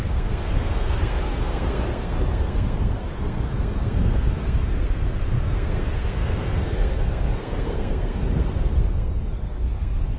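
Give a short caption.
Sea surf breaking and washing on a shingle beach, the hiss swelling and easing, with strong wind buffeting the microphone in a steady low rumble.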